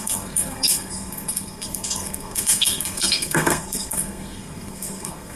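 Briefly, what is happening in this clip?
Cooking oil heating in a wok, crackling and popping in irregular small ticks.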